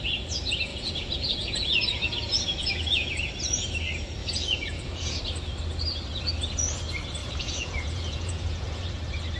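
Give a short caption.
Outdoor ambience of many birds chirping and calling at once, in short overlapping chirps, over a low steady rumble.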